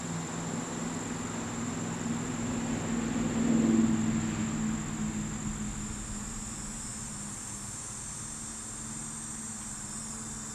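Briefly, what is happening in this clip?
Steady high-pitched insect chirring in the background.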